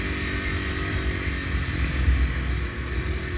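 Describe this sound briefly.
Small dual-sport motorcycle engine running while being ridden over a rough dirt trail.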